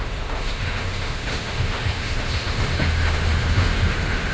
Taiyuan Rd., Datong Dist. - Heavy rain
Heavy rain
Sony PCM D50+ Soundman OKM II
Datong District, Taipei City, Taiwan, June 2014